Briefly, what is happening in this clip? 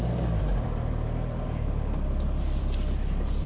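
Hyundai Starex van's engine running as the van creeps slowly along, heard from the cabin with the side window open.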